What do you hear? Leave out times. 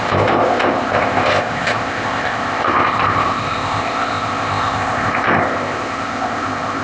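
Komatsu PC130 hydraulic excavator's diesel engine running steadily, with repeated sharp clanks and knocks in irregular clusters as its steel bucket digs into rocky soil.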